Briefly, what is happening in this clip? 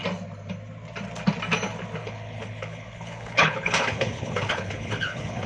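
An excavator working, its diesel engine running with a steady low hum under repeated metallic clanks and clicks.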